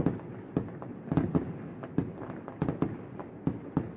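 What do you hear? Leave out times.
Aerial fireworks display.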